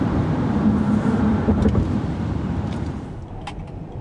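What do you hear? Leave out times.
Rolls-Royce Wraith's twin-turbo V12 heard from inside the cabin under way.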